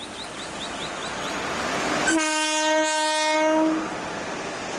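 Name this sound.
train horn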